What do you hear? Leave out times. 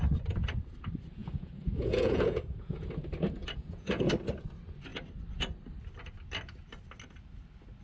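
Metal clicks, clinks and knocks of hand tools and hardware being worked at an air-spring mount under a pickup truck.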